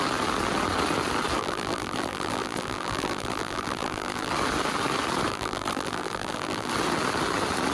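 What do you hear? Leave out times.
Heavy rain falling, steady and even throughout.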